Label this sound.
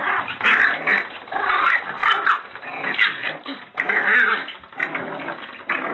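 dog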